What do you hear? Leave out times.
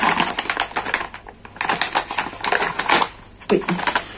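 Hands handling a small eyeshadow palette and its packaging: light clicks, taps and rustling.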